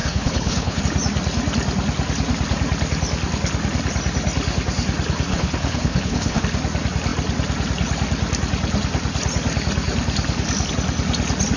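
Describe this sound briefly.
A small engine running steadily: an even, rapid low throb that does not change in speed.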